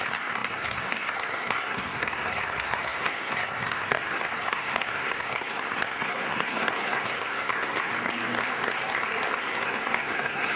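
Audience applauding: steady, sustained clapping from a roomful of people.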